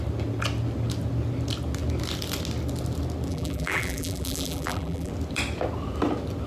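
Close-up chewing of fried chicken and meat being torn from the bone by hand: scattered wet clicks and crunches, the sharpest crunch about three and a half seconds in.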